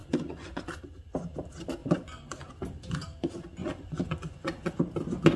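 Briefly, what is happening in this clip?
Plastic air-filter cap being twisted and fitted back onto the side of a Fortress oil-free air compressor's pump: irregular clicks, scrapes and rubbing of plastic on plastic as it is worked into place and locks in.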